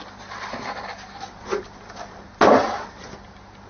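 Tissue paper and a cardboard box being handled as a wrapped object is drawn out: soft rustling, with one loud, sudden rustle about two and a half seconds in.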